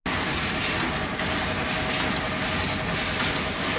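Bottle packing and capping machine running, a steady mechanical din with a faint steady tone and a surge of hiss about twice a second.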